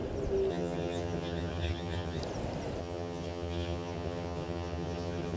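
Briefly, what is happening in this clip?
Outdoor bush ambience: low calls repeated at irregular intervals.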